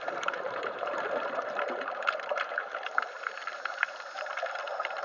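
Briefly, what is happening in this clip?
Underwater sound picked up by a camera in a housing: scuba divers breathing through their regulators.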